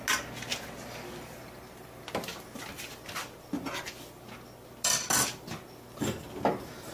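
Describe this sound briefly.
Screws being tightened into a gas range's control panel.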